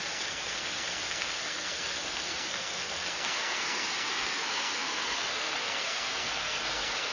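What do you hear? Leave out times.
Steady rushing of water, an even hiss.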